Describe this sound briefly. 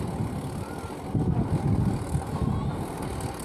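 HMT 3511 tractor's diesel engine running under load in uneven surges while the tractor, pulling a loaded trolley, is stuck in rubble with its rear tyre slipping.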